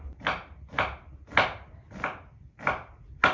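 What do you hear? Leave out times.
Kitchen knife chopping onion on a wooden cutting board.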